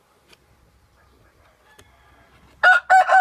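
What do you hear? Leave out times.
Sun conure imitating a rooster's crow.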